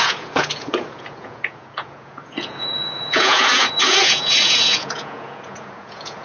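Yellow-and-black DeWalt-style cordless drill-driver whirring in several short runs with a steady high whine, backing screws out of a camper's aluminium side skirt, with small clicks of the bit and screws between runs.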